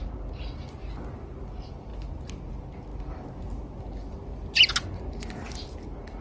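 Small birds at a seed feeder, Eurasian tree sparrows, giving scattered short chirps, with one louder chirp about four and a half seconds in, over a faint low background rumble.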